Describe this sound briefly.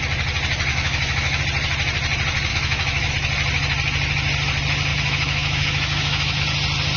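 Band sawmill running steadily while its band blade rips lengthwise through an old, dry log.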